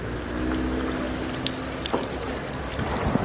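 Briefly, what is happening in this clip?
Juice pouring from a carton into a disposable cup, a faint trickle.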